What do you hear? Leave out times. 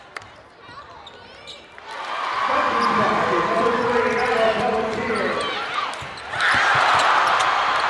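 Basketball game sound in a large hall: a ball bouncing on the hardwood court with short knocks throughout, under a wash of indistinct crowd and player voices. The loudness jumps up and down abruptly several times.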